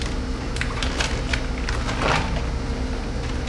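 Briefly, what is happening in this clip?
Paper release liner being peeled off the back of perforated vinyl window film: irregular crackling and ticking.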